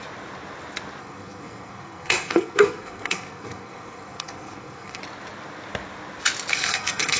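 Hard plastic underwater camera housing being opened and handled: a few sharp clicks and snaps about one and a half seconds in as the latch releases and the two halves come apart, then a run of quick plastic clicks and rattles near the end.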